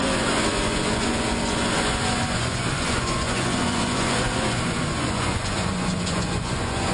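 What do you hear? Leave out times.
Race car's engine heard from inside the cabin during a hard autocross run.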